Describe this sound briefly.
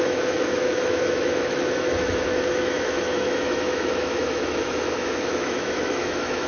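Steady whirring and humming of a powered-up 2007 Hurco VM II CNC vertical machining center, its cooling fans and motors running.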